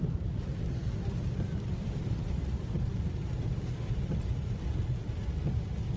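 Steady low rumble heard inside a car cabin as the car drives through deep floodwater in heavy rain: water surging against the car, mixed with engine and road noise.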